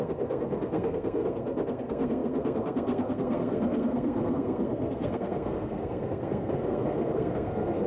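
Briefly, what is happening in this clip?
Double-chimney BR Standard Class 4 4-6-0 steam locomotive hauling a passenger train.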